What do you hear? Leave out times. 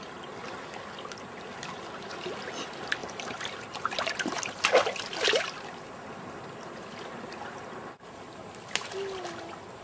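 Water lapping and trickling, with a few sharper splashes at irregular moments.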